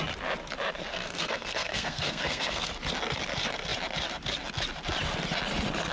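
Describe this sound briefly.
Rapid, irregular scraping and crackling as ice is scraped and knocked off a Yakutian horse's frozen, shaggy coat by hand.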